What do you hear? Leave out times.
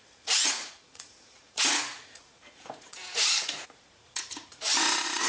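Cordless impact driver driving screws into plywood in many short bursts of rapid rattling, with brief pauses between bursts.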